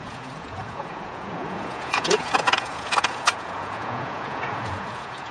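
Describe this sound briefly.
Sharp metallic clicks and clinks of hand tools and parts against a front wheel hub and brake disc being fitted onto the spindle. They come in three groups.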